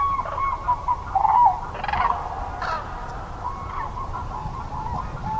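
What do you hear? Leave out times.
A flock of common cranes calling, many overlapping trumpeting calls that each rise and fall.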